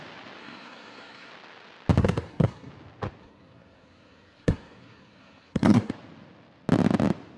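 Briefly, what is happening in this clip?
Fireworks display.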